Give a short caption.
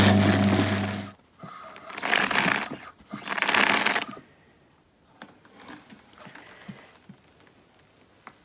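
Motorised drum carder running with a steady electric hum, its large wool-covered drum spinning fast as a batt builds up.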